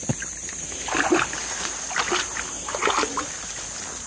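A yellow Labrador wading through a shallow creek pool, the water sloshing and splashing around its legs in a few short bursts.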